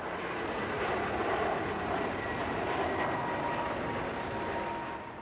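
Twin-engine jet airliner climbing out after takeoff: a steady roar from its engines with a faint high whine in it. It swells over the first second and fades near the end.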